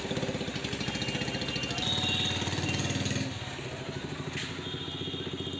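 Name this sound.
engine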